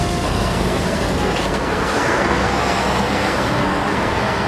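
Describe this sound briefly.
City street traffic.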